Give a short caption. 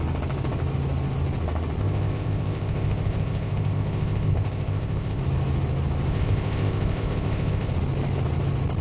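Helicopter in flight heard from inside the cabin: the loud, steady drone of the engine and rotor, with a strong low hum.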